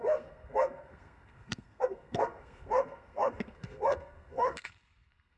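Dog barking in short calls, each falling in pitch, roughly two a second, during protection bite work on a helper's sleeve. Several sharp cracks fall between the barks, fitting the helper's stick. It all stops about a second before the end.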